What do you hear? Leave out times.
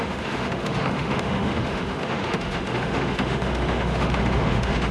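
Steady rain falling on a car's roof and windows, heard from inside the cabin, with a few light ticks scattered through it.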